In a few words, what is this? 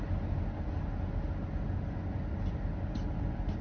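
vehicle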